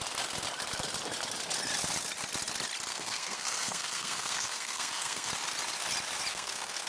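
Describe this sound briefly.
Heavy hailstorm: hailstones pelting the ground and everything around in a dense crackling clatter.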